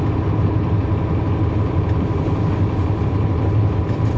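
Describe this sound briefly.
Cummins ISL9 diesel engine of a 2010 NABI 40-foot transit bus running steadily, heard from inside the rear of the cabin.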